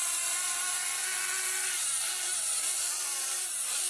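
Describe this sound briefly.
Nitro RC car engines racing, their high-pitched buzz rising and falling again and again as the throttles open and close.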